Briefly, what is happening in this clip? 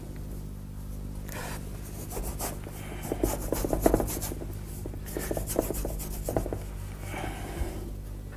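A flat paintbrush scrubbing oil paint onto a board, faint, in several short strokes with pauses between.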